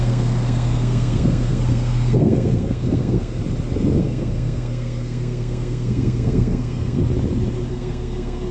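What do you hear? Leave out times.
Shacman heavy truck's diesel engine running steadily, driving the hydraulics as the tipped sewage tank's rear door swings open.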